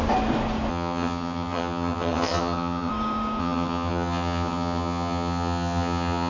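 Otis elevator: a few clunks, the loudest about two seconds in, as the doors close, and a brief tone a moment later. Then the car travels down with a steady hum and a thin high-pitched whine.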